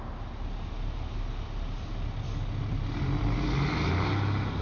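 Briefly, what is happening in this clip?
Diesel engines of heavy trucks, a loaded logging truck among them, running hard as they pull through an intersection. The engine pitch climbs and drops several times, over tyre and traffic noise, with short air-brake hisses.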